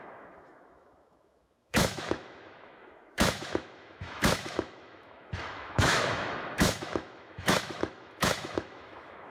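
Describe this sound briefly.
A rifle fired in single aimed shots, about sixteen in all.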